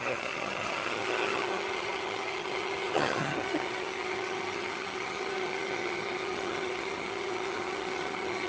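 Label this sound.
blender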